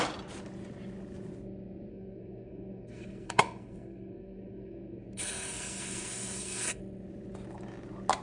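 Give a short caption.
Kitchen handling sounds over a steady low hum.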